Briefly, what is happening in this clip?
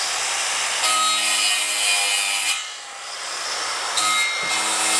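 Handheld power saw cutting a slot through OSB roof sheathing, its motor whining and shifting in pitch under load.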